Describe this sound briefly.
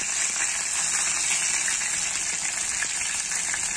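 Chicken wings sizzling as they shallow-fry in hot oil in a wok, a steady crackling hiss.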